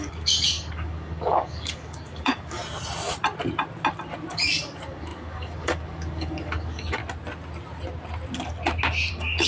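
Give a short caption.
Close-up mouth sounds of a person eating rice and raw-vegetable karedok by hand: wet chewing, lip smacks and tongue clicks, with short crunching bursts, scattered irregularly.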